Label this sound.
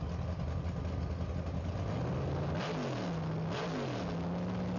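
drag car engine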